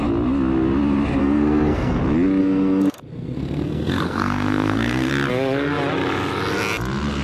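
Motocross dirt bike engines revving up and down, with an abrupt cut to another bike's revs about two and a half seconds in.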